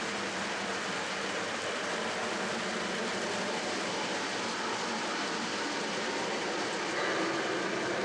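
O-gauge model freight train rolling on three-rail track: a steady rumble and clatter of wheels on the rails. A few faint steady tones come in near the end.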